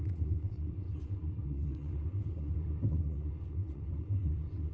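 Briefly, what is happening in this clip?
Steady low rumble of a passenger train running along the track, heard inside the carriage: wheels on the rails and body noise, with a faint steady hum underneath and occasional light clicks.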